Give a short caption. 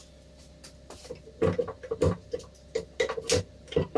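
Ratchet wrench clicking in short, irregular runs, with sharp metal clinks of tools on the casing, as bolts are undone while dismantling a backhoe-loader gearbox.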